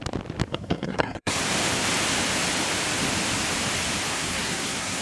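Storm wind gusting and buffeting the microphone, then about a second in, after a sudden cut, the steady, even hiss of heavy rain pouring down.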